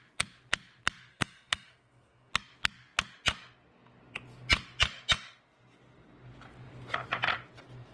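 Hammer tapping a 5/8-inch socket that drives a new ball bearing into a DeWalt wet tile saw guide roller, the socket resting on the bearing's outer ring: sharp metal taps about three a second, in three runs. A few quieter clicks follow near the end as the bearing seats.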